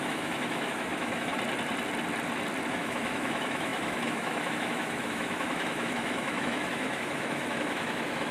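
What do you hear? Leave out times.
KALPVRUX SLR 07 surface slitter-rewinder running at speed, winding 28-micron LD film: a steady, dense machine whir from the rollers and the moving film.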